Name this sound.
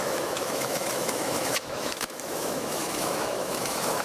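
skateboard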